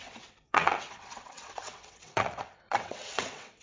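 Handling noise from a pen camera's packaging: several sudden knocks and thumps with paper rustling as the pen, its paper manual and its box are handled and set down on a desk.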